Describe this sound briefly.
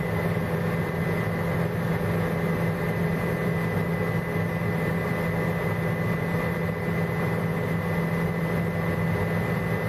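Helicopter in flight heard from inside the cabin: a steady engine and rotor drone with a low hum and a thin high whine, unchanging throughout.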